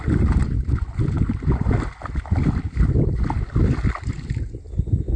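Wet cast net being hauled out of a shallow ditch, water splashing and pouring from the mesh, over an uneven low buffeting rumble.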